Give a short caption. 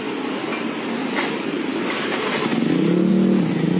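A motor vehicle engine runs steadily.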